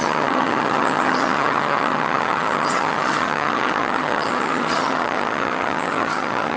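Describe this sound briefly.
Steady outdoor background noise with small, high bird chirps scattered throughout.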